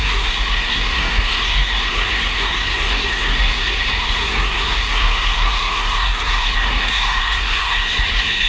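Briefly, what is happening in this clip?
Racing kart engine heard onboard, running hard at high revs with a heavy wind rumble on the microphone.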